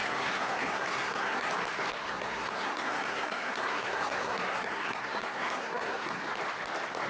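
Audience applauding: many hands clapping together, steady and dense, easing off a little near the end.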